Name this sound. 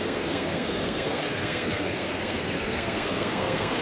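stream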